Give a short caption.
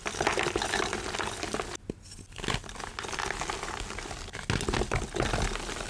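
Reformed gym chalk blocks, tinted gray with charcoal, squeezed and crushed in bare hands: dry crunching and crumbling with sharp cracks as pieces snap, broken by a few short silent gaps.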